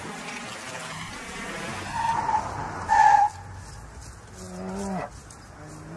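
A car driving round a mountain bend with its tyres rushing on the road, giving two short tyre squeals about two and three seconds in, the second the loudest. Near the end come two low drawn-out animal calls.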